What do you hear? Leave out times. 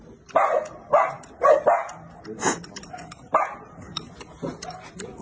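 A dog barking over and over, in runs of barks with short pauses between.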